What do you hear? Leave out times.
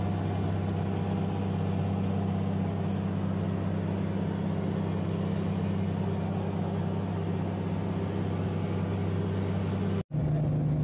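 Fishing trawler's inboard diesel engine running steadily with a low, even drone.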